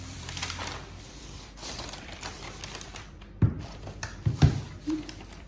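Handling noise from a new MacBook Pro and its packaging: soft rustling, then two dull knocks a little past halfway, about a second apart, the second the louder, as the laptop is handled and set on the desk.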